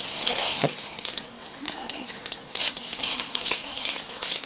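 Plastic courier satchel crinkling and rustling as it is handled and lifted upright, in irregular crackly bursts.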